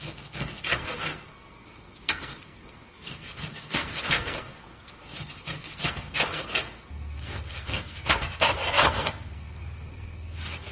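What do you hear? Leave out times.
Chef's knife slicing raw beef into thin strips on a wooden cutting board: the blade drawn through the meat and scraping the board, in repeated runs of strokes with short pauses between.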